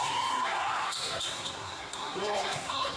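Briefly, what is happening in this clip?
A basketball bouncing on an indoor gym court during play, with players' and spectators' calls and shouts echoing around the hall.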